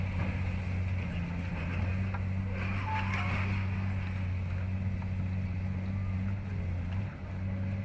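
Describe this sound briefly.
Diesel engines of Caterpillar tracked demolition excavators running with a steady drone, with a few brief clatters and crunches of concrete rubble.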